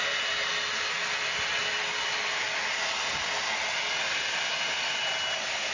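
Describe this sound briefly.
Drybar Double Shot oval blow-dryer brush running steadily: a hot-air styling brush blowing a constant rush of air with a thin high whine over it.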